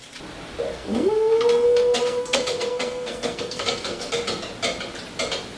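Hand-held can opener cutting around the lid of a can of sweetened condensed milk, a run of short clicks as the cutting wheel is turned. Over the clicks, from about half a second in, a long held note that rises at first and then stays level for about four seconds.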